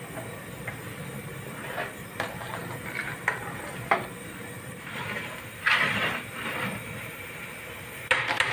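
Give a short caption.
Large aluminium pot of rice boiling over high heat: a steady rushing noise, with scattered metallic clinks and knocks.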